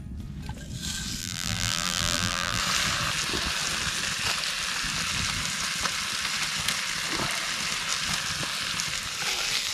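Steak sizzling in a frying pan on a grate over a campfire, a steady hiss. Near the end there is one sharp clank as tongs turn the steak in the pan.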